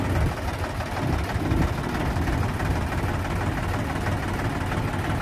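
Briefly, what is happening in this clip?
Sonalika DI 35 tractor's three-cylinder diesel engine running steadily at low revs.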